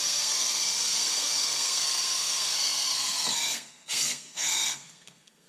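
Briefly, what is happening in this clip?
DeWalt 20V MAX cordless drill boring a quarter-inch hole through a steel flat-stock plate.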